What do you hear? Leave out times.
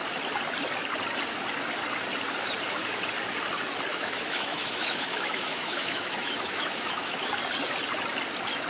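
Rocky mountain stream rushing steadily over stones, an even, unbroken water noise.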